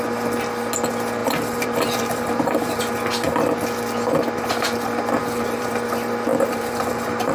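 Apple pieces dropped by hand into a glass jar, giving a run of light, irregular clicks and taps, a few a second, over a faint steady hum.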